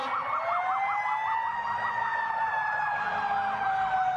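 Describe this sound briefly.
Several fire trucks' sirens sounding at once, overlapping slow wails rising and falling at different pitches.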